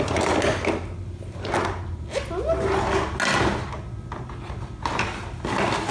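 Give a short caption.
Handling of a cardboard toy box: a series of knocks, scrapes and thuds.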